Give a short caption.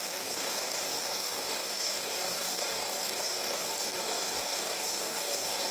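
Film projector running with a steady, unchanging mechanical hum.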